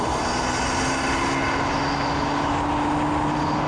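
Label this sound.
car engine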